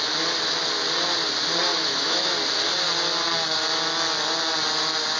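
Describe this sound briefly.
Quadcopter's electric motors and propellers buzzing as it flies back in overhead, growing steadily louder as it nears.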